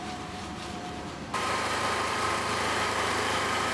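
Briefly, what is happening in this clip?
Steady machine running, its noise shifting in level at abrupt changes, with a few knocks and scrapes.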